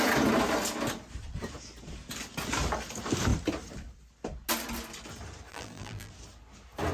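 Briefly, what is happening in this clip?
Sheet metal of an old Lennox oil-fired furnace scraping and knocking as it is worked loose by hand.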